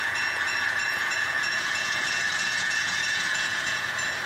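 Sound-decoder locomotive bell of a Rapido HO-scale SW1200 model diesel switcher, ringing in even, repeating strokes.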